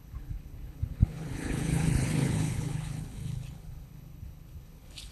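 A motor vehicle passing by: its engine and road noise swell up over a couple of seconds, then fade away. A few low thumps come just before it.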